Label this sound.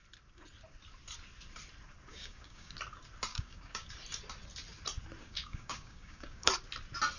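baby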